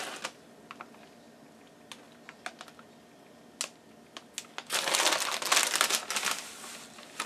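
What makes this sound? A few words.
plastic bag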